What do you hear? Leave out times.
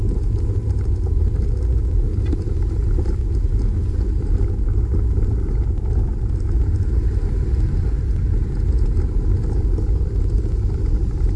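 Steady low wind rumble buffeting the microphone of a bike-mounted camera while cycling, mixed with tyre and road noise.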